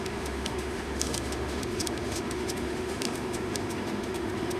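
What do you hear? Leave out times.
A cat licking a lickable paste treat from a squeeze tube: many small, quick wet licking clicks over a steady low hum.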